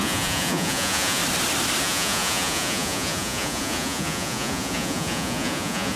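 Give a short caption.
Steady rush and splash of water pouring off a log flume chute into its flooded pool.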